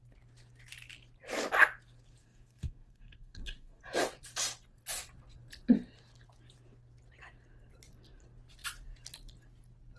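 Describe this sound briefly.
Close-up eating sounds of a Cajun seafood boil.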